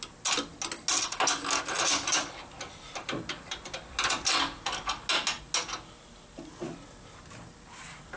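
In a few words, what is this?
machine tool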